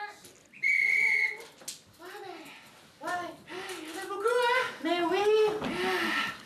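A single short whistle: one steady high note held for under a second, about half a second in. Voices follow from about one and a half seconds in and grow louder toward the end.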